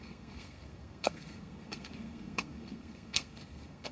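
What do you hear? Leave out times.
Spades chopping and scraping into soil, a string of sharp, irregular clicks and knocks.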